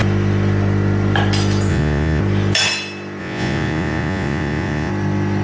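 A table knife clinking against a plate while cutting cherry tomatoes: a few light clicks, the sharpest a ringing clink about two and a half seconds in. A steady low hum runs underneath from just after the start.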